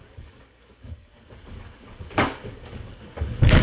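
A large cardboard shipping box being upended and lifted off an upholstered glider: a low shuffle of handling, a sharp knock a little past halfway, and a heavier, louder thud near the end as the glider comes out of the box.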